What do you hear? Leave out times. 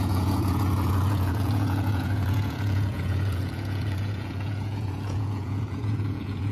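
A car driving: deep road rumble inside the cabin with a run of light ticks.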